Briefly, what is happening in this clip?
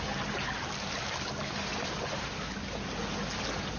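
Steady low hum under a constant rushing noise, with frequent short clicks and knocks.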